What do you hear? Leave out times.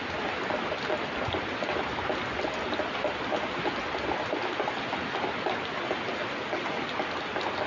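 Cow being milked by hand into a plastic bucket: jets of milk spattering into the bucket in a steady, dense hiss of tiny splashes.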